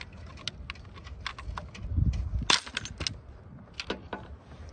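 Small plastic clicks and rattles from twisting and handling the bulb sockets and wiring of a truck's third brake light housing, with a louder knock and a sharp click just under two and a half seconds in.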